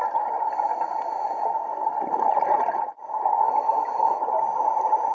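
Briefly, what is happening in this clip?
Underwater ambient noise picked up through a diving camera's housing.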